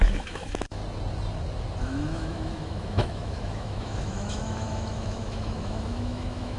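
A short burst of underwater noise that cuts off abruptly about a second in, then a steady low motor hum with a faint engine-like tone that rises about two seconds in and then holds.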